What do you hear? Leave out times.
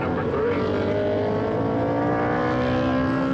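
A pack of dwarf race cars with small motorcycle engines racing on a dirt oval. Several engines sound at once, each rising and falling in pitch as the cars accelerate out of the turns and lift off going in.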